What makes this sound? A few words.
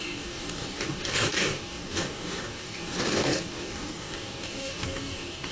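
squirrels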